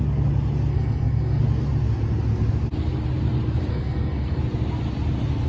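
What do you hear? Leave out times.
A steady low rumble, with a pipe being lit by lighter.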